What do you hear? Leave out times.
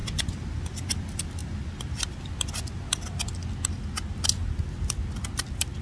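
Buck 110 folding knife shaving a wooden stick: a series of short, irregular scraping cuts as the blade takes off curls. A steady low wind rumble on the microphone runs underneath.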